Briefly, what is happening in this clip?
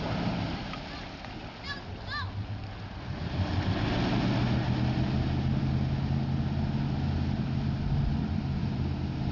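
1999 Dodge Ram pickup's engine running under heavy throttle as the truck churns through a flooded mudhole, with the wash of water and mud thrown by the tyres.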